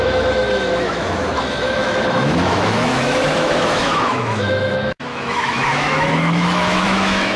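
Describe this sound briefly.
A van's engine revving hard and changing pitch as it speeds away, with repeated long tyre squeals as it corners.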